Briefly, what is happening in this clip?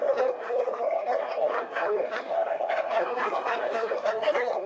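A pack of kennelled dogs barking at once, many overlapping barks in a constant rapid chorus.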